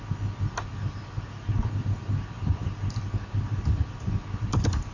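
Computer keyboard keys clicking, a quick run of four or five keystrokes near the end and a single click about a second in, over a low steady hum.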